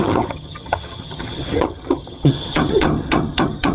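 Rapid hammer blows on a seized part of an old excavator, about three or four a second, stopping briefly early on and starting again just under two seconds in.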